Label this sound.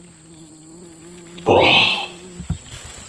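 bee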